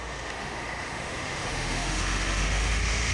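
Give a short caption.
A van drives past close by.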